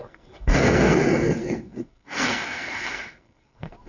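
A person breathing close to the microphone: two breaths about a second long, the first the louder, and a fainter one near the end.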